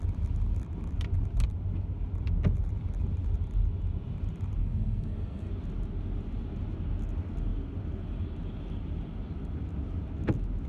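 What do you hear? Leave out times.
A car driving on a wet road, heard from inside the cabin: a steady low rumble of engine and tyres.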